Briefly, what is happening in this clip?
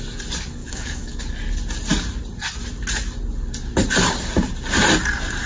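Shovel scraping and chopping through concrete mix in a wheelbarrow, irregular gritty scrapes with a few sharper knocks.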